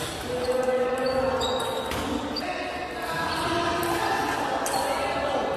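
Table tennis ball clicking sharply a few times on paddle and table, the sharpest click a little past one and a half seconds in, over people's voices talking.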